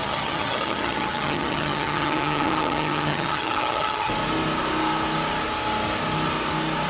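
Bissell CrossWave Cordless Max wet-dry vacuum running: suction motor and spinning brush roll give a steady whine over a hiss while it picks up spilled flour from a wet hardwood floor.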